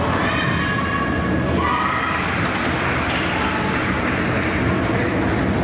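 Basketball game in an echoing gymnasium: high voices calling out over a crowd murmur, with scattered thuds of a ball bouncing on the hardwood court.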